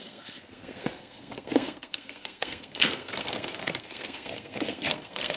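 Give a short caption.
Parts of a Wen 3403 dust collector being taken apart by hand: scattered knocks, clicks and scrapes of the metal drum and bag clamp.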